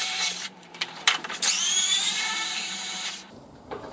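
Small electric screwdriver whirring as it undoes motorcycle fairing screws, in two runs. The second run rises in pitch as it spins up, and a couple of clicks fall between. The footage is fast-forwarded, which raises the pitch.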